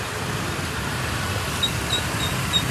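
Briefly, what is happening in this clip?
Road traffic and motorbike engines heard while riding pillion on a motorbike taxi.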